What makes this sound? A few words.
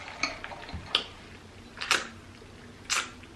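mouth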